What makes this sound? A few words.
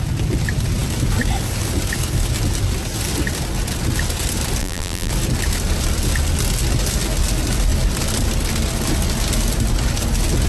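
turn signal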